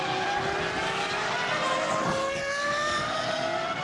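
Formula One cars' 3.0-litre V10 engines running at high revs, more than one at once, their pitch gliding slowly up and down.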